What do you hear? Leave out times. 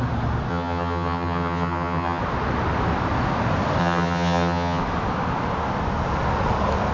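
A motor vehicle driving past on a street.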